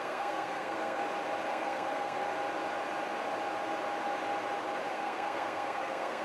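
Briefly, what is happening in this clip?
Steady mechanical hum with a constant mid-pitched whine over an even hiss, unchanging throughout.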